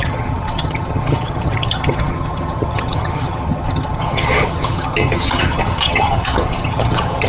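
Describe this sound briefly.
Metal forks clinking and scraping on ceramic plates, with soft wet mouth sounds of ice cream being eaten.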